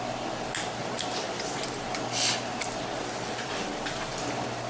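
Screwdriver driving a mounting-bracket screw into a metal CPU cooler base: a sharp metallic click about half a second in, a few faint ticks, a short scrape, then another click. A steady low hum runs underneath.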